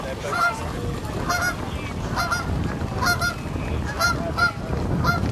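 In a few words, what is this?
honking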